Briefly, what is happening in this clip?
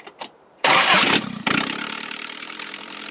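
Carburetted Nissan Z24S four-cylinder engine, with no exhaust manifold fitted, so it exhausts straight out of the open head ports.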